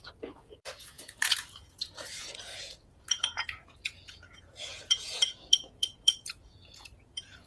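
People chewing food close to a clip-on microphone: soft crunching and wet mouth clicks and smacks, coming in quick runs between about three and six and a half seconds in.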